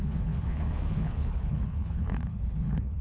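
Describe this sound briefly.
Steady low wind and road rumble on the microphone of a camera riding on a road bike as it climbs, with frequent small ticks.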